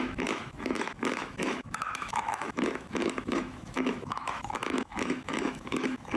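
A person chewing and crunching chalk close to the microphone: rapid, gritty crunches, about three or four a second.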